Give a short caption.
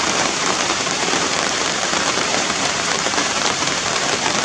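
Steady rain falling on wet surfaces and puddles, an even hiss that does not let up.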